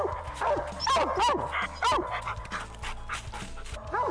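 Hound barking treed at the base of a tree: a steady run of loud barks, roughly two a second, each bending down in pitch, marking game up the tree.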